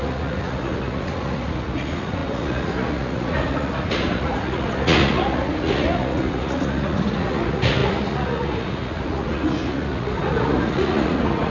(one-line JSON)
{"title": "Alma, Woluwe-Saint-Lambert, Belgique - Students and metro", "date": "2022-01-13 16:00:00", "description": "Conversations, a few birds, metro and a plane.\nTech Note : SP-TFB-2 binaural microphones → Sony PCM-D100, listen with headphones.", "latitude": "50.85", "longitude": "4.45", "altitude": "67", "timezone": "Europe/Brussels"}